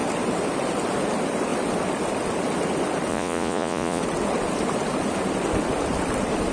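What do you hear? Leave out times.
Mountain stream rushing over shallow rock ledges in small white-water cascades: a steady, even rush of water.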